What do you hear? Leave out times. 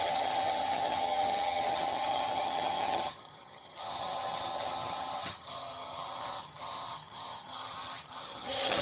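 Small gasoline engine of a lawn-care tool running at speed.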